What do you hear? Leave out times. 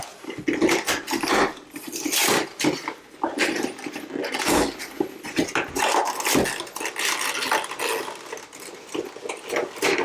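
Cardboard packaging and a clear plastic tray being torn open and handled: irregular tearing, crinkling and rustling with sharp clicks and knocks, broken by a few brief silent gaps.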